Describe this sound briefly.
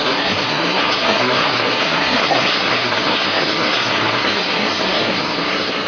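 Steady running water splashing into a small garden fish pond.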